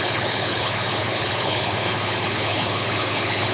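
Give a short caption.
Creality Ender 3D printer running mid-print: a steady whirr of its cooling fans over a low hum.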